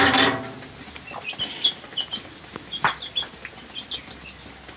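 Chickens clucking, with short high chirps scattered through and a light knock about three seconds in.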